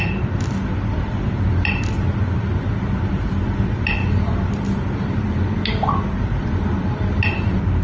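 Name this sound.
GPS navigator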